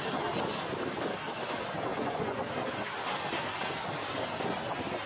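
Jet engines of a taxiing Airbus A320-family airliner running at low taxi power: a steady, even rushing hiss.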